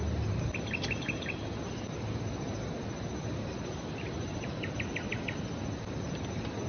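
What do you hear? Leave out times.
Outdoor ambience of insects.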